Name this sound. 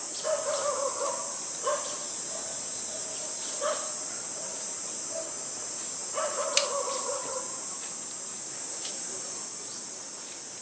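insects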